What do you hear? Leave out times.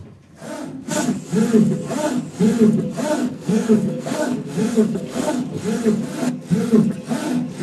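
UV flatbed printer's print-head carriage shuttling back and forth over the plastic piece while printing.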